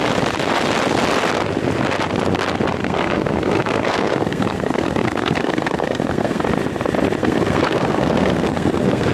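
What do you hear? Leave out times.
Honda CBR929RR Fireblade's inline-four engine running as the bike rides along, with wind noise on the microphone.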